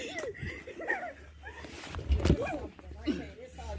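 Boys' voices shouting and calling out without clear words. Low rumbling handling noise on the phone's microphone comes in around halfway, with a knock about two and a half seconds in.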